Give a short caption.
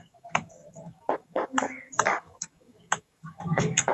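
Table tennis ball bouncing on a bat in a ball-control drill.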